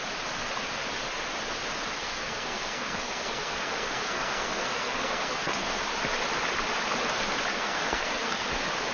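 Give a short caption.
Flowing stream.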